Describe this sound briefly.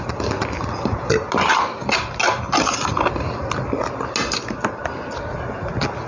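Eating sounds.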